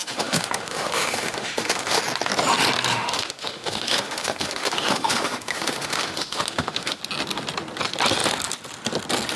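Stiff clear plastic blister packaging crackling and crinkling as it is bent and pried open by hand, a dense run of sharp crackles with a brief pause about three and a half seconds in. The packaging is very tough and slow to give.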